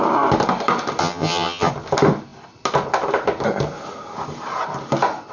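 Plastic Godzilla and Mechagodzilla action figures knocked together and tapped and scraped on a wooden tabletop in mock battle. Over the first two seconds a person makes a rough growling monster noise, and a sharp knock about two seconds in is the loudest event.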